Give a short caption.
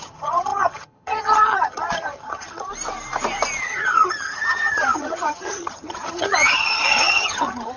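Shouting and screaming voices during a physical struggle as officers force a resisting man into a police car.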